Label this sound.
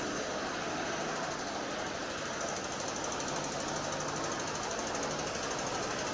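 construction work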